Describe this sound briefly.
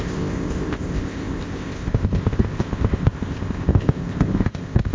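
Steady low engine rumble aboard a car ferry.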